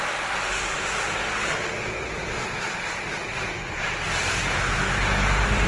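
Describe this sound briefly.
Garden hose spray nozzle hissing as its shower of water spatters onto broad taro leaves and the ground.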